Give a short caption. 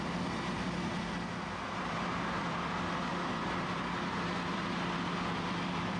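New Holland CX8.70 combine harvester running steadily while threshing wheat: a constant engine hum with a thin whine from the threshing machinery.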